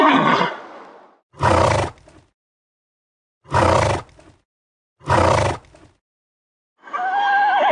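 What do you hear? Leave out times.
A horse whinnying.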